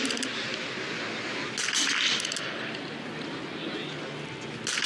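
Small-bore .22 biathlon rifle fired from the prone position: sharp shots about two and five seconds in, each followed about half a second later by a quick rattle of clicks from the straight-pull bolt being worked for the next round; a similar rattle right at the start follows a shot just before.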